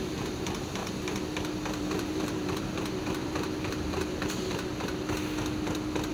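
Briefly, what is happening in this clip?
Fengchi GW-1450BP fully automatic flute laminator running at production speed: a rapid, even clatter of sheets and machinery over a steady hum.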